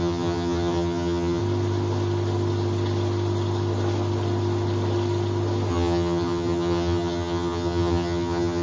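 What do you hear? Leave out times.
LG Direct Drive front-loading washing machine running with a steady electric hum.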